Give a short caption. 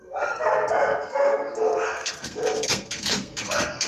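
Dogs barking repeatedly in short, irregular bursts.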